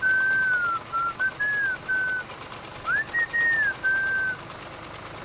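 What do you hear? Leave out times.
A person whistling a slow tune in three phrases. The clear notes slide up, hold and fall away.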